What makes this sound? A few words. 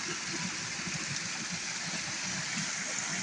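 stream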